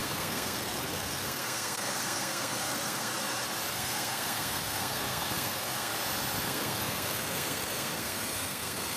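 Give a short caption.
Model jet turbine in the BVM Super Bandit RC jet running on a ground test: a steady high whine over a loud rush of exhaust.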